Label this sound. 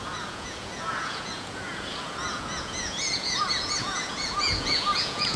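birds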